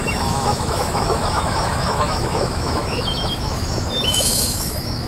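Marsh ambience: an insect chirping in a steady high pulse, about three times a second, with a few short bird chirps and a brief hiss about four seconds in.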